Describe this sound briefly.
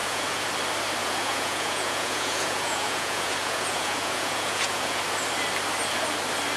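Steady, even rushing noise, with faint high chirps scattered throughout and a couple of brief clicks.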